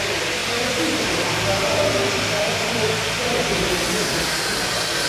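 Steady loud hiss filling a large hall, with faint voices under it. A sharper, higher hiss joins about three and a half seconds in and cuts off suddenly about a second and a half later.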